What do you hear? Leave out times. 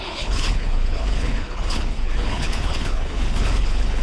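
Diesel engine of a front-engined city bus starting, heard from the driver's cab beside the engine cover.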